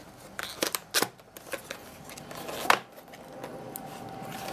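A cardboard retail box being opened by hand: card and paper rustling, with a few sharp clicks and snaps and a longer rustle building near the end.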